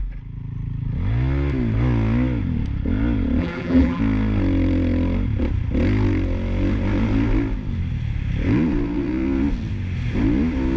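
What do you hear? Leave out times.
Honda motocross bike's engine, heard from a helmet-mounted camera while racing, revving up through the gears and shutting off, its pitch rising and falling over and over.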